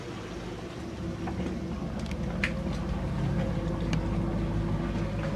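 Twin Chrysler V8 inboard marine engines idling: a steady low drone that grows louder about one and a half seconds in, with a few light clicks over it.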